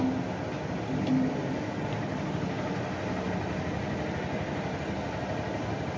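Sliced onions deep-frying in a large pan of refined oil over a high gas flame: a steady sizzle with the low rush of the burner underneath.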